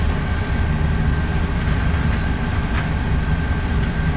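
Steady low rumble with a faint steady high whine, and a single small click about three seconds in.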